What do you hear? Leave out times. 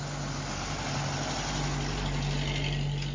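Small box truck driving past close by.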